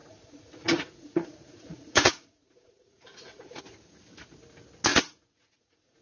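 Pneumatic nail gun firing twice into a wooden frame, two sharp shots about three seconds apart. Two lighter knocks of wood being handled come just before the first shot.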